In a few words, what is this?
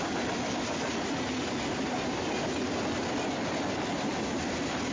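freight train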